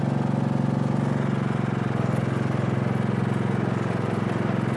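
Craftsman T100 riding lawn tractor's engine running steadily as the tractor drives along with the mower blades disengaged.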